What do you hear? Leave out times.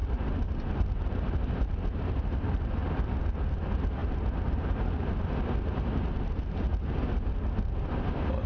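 Steady road and engine noise of a car cruising on a highway, heard from inside the cabin as a constant low rumble.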